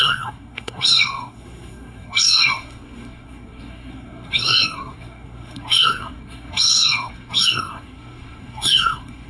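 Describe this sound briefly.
Bengal kittens mewing.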